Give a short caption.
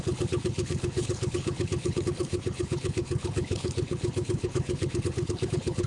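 Outrigger fishing boat's small engine running steadily, with a fast, even pulsing beat.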